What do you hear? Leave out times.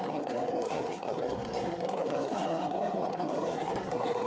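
Freebord wheels rolling on asphalt at speed.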